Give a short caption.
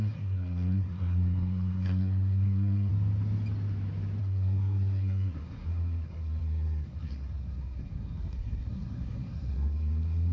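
Heavy diesel earthmoving machinery at work.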